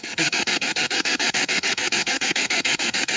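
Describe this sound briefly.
A spirit box sweeping through radio stations, played through a small Bluetooth speaker.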